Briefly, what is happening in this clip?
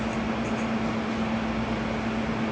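Steady machine-like room hum with a constant low tone, of the fan or air-conditioning kind.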